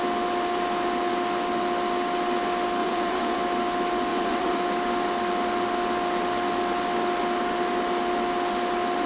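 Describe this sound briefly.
Steady electrical hum with a couple of overtones over a constant even hiss, unchanging, with no other sound.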